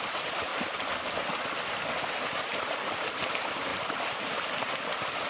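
Muddy water churning and splashing steadily as several people kick and crawl through a flooded pit.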